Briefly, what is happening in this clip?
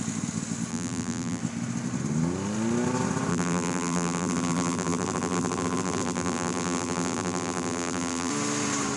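Snowmobile engine idling.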